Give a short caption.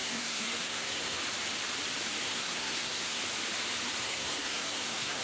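Shallow rocky stream rushing over stones at a waterfall: a steady, even rush of water.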